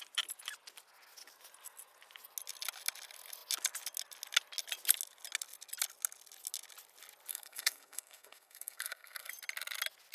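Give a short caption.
Ratchet wrench and socket driving the bolts of a jacking rail into a car's underside, with metal tools clinking: many irregular clicks and ticks, often in quick clusters.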